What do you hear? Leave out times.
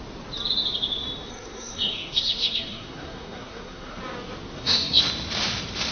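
Woodland ambience: short, high-pitched chirps and trills in two clusters, a few at a time, over a faint steady background hiss.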